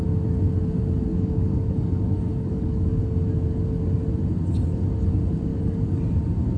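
Steady drone of an airliner's engines and rushing air heard inside the cabin on descent, with a steady hum tone running through it.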